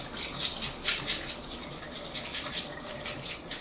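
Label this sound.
fish washing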